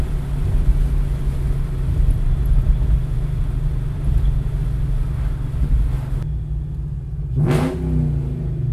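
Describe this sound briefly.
2004 Mustang GT's 4.6-litre two-valve V8 through a full aftermarket exhaust, heard from inside the cabin.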